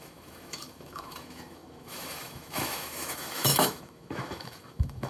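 Tableware and plastic-bag handling at a table: a plastic bag rustling, then a sharp double clink a little after halfway, followed by a few light knocks near the end.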